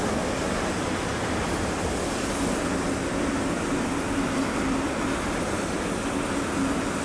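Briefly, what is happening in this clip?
Freight train of high-sided bulk wagons rolling past, a loud steady rumble of wheels on rail.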